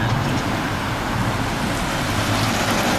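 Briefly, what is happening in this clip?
Steady low rumble of car engines and road traffic.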